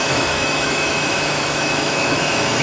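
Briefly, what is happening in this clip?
Surface grinder with a rotary magnetic chuck running steadily, a constant machine whine made of several steady tones, with a few light clicks.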